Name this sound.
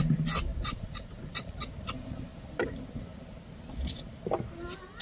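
scraping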